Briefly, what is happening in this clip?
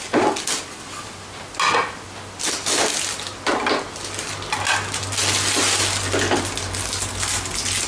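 Clear plastic blister trays and plastic wrap being handled.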